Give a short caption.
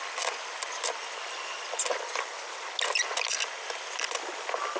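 Small clicks and taps of nail-supply containers and tools being handled at a table, scattered through.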